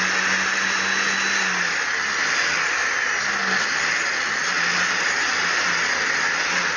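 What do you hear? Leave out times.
High-speed polisher spinning an airway buffing wheel loaded with green chromium compound against aluminum trailer letters, the cut-and-color stage of polishing. It runs as a steady high whine whose pitch shifts slightly as the wheel is pressed to and eased off the work.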